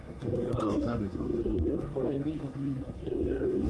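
Sialkoti domestic pigeons cooing in a loft, one call after another with several overlapping.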